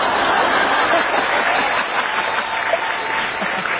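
Audience applause, a steady dense clapping that begins to thin out near the end.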